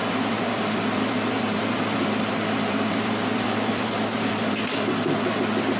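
Steady low machine hum with an even hiss, like a fan or air conditioner running in a small room, broken by a few brief crackles about five seconds in.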